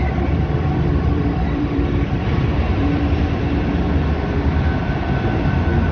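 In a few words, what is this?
freight train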